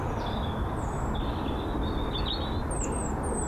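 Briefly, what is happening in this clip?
Several small birds chirping and singing, with short high calls and whistles scattered throughout over a steady low background rush.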